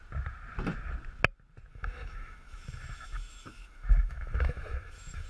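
Wind buffeting the microphone over a steady rush of sea and hull noise aboard a sailboat under way, with uneven gusts. There is a single sharp knock about a second in.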